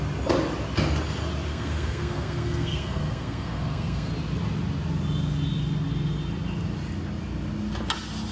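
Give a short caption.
A steady low hum runs throughout, with a few sharp clicks and knocks as a durian's spiky husk is pried apart over a stainless steel tray.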